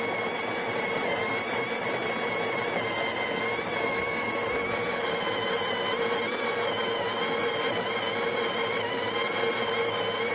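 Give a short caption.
The built-in conical burr grinder of a Breville Barista Touch Impress espresso machine grinding coffee into the portafilter: a steady motor whir with a slightly wavering pitch. The grind runs on a timer that sets the dose.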